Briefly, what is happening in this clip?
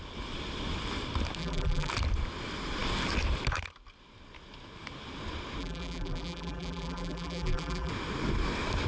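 Whitewater rapid rushing around a kayak.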